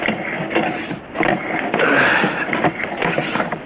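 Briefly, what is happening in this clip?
Drain inspection camera's push-rod cable being fed down a sewer pipe: irregular clicking, rattling and scraping, with a few louder knocks.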